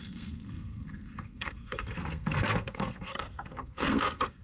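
Plastic buckets being handled and set down on the grass: a series of knocks and rustles, with two loud thumps about two and a half and three and a half seconds in.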